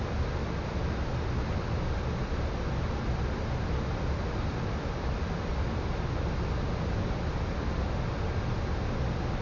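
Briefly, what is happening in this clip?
Flight-deck noise of a Boeing 737-800 in flight: a constant rush of air with a low rumble beneath it.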